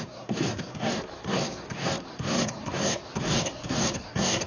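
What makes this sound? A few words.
knife sharpener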